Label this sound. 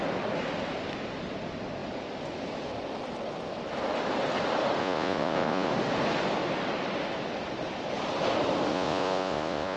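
surf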